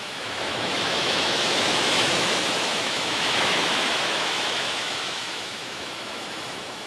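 Small waves breaking and washing up a sandy beach: a rush of surf that swells about a second in and fades again after about five seconds.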